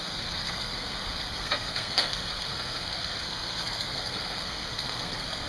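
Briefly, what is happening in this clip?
Steady downpour of rain falling on pavement and lawn in a hail storm.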